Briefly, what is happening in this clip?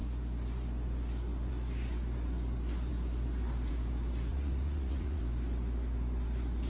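A steady low hum, unchanging throughout, with no speech over it.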